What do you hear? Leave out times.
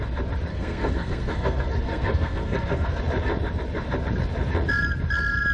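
Model trains running on the track: wheels clicking and rattling along the rails over a steady low rumble.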